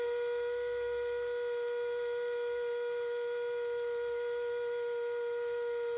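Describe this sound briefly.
SANGOZ 200 W stainless-steel mini electric spice grinder running at full speed with a steady high whine, its push button held down while it grinds dry coriander seeds to powder.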